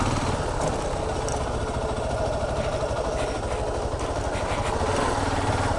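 Motorcycle engine running steadily at low revs as the bike creeps along at walking pace and pulls up.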